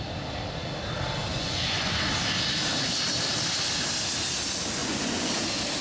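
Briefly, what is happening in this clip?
Twin-engine jet airliner on final approach passing low overhead.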